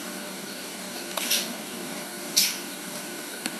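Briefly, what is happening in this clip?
Keys and navigation joystick of a Nokia 7610 mobile phone being pressed: about a dozen sharp, separate plastic clicks at uneven intervals over a faint steady hum.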